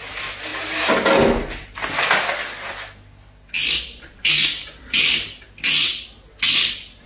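Short rasping strokes, six in a row about 0.7 seconds apart from about three and a half seconds in, made by hand work on an old roller blind's wall bracket as the blind is taken down. Fainter handling knocks and rubbing come before them.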